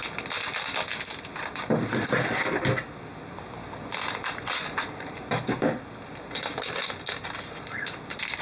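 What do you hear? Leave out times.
Foil wrapper of an Upper Deck Artifacts hockey card pack crinkling and crackling as it is handled and torn open. It comes in irregular bursts with a few sharper snaps among them.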